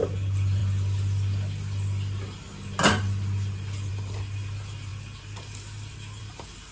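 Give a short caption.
Cookware handled on a stove: a few light clicks.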